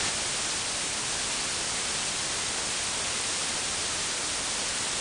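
Loud, steady static hiss, even and unbroken, heaviest in the high pitches.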